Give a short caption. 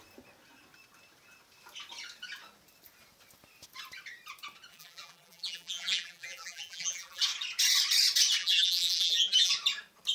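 Budgerigars fluttering their wings in show cages: scattered short flurries of wingbeats.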